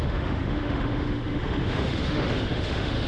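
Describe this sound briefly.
Motorcycle engine under way on a dirt track, its pitch rising and falling with throttle and gear changes.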